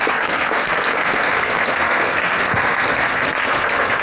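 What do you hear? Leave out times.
Audience and panelists applauding.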